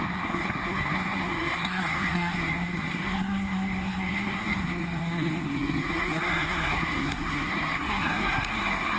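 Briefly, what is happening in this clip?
Race car running hard on track, heard from under the car by the rear suspension.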